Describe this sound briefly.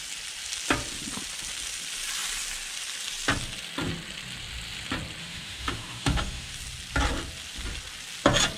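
Steak, peppers and onions sizzling on a Blackstone flat-top griddle, with metal spatulas scraping and clacking on the steel plate as the food is stirred. The clacks come irregularly throughout.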